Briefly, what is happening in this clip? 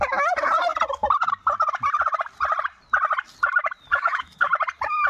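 Domestic turkey gobbling.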